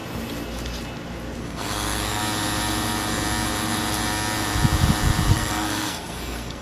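Electric tattoo machine running steadily as it shades skin, starting up about two seconds in and stopping about six seconds in. A few low thumps come a little after five seconds.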